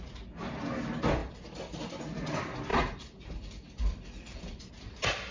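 Kitchen drawer and cupboard sounds while a spoon is fetched: a few knocks and clicks, the sharpest about four and a half seconds in, with quieter rummaging between.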